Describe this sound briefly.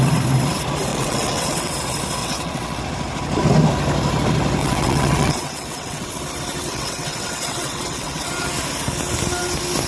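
Homemade vertical bandsaw mill running and ripping a slab of hard johar wood: a steady machine drone under the hiss of the band blade cutting through the timber.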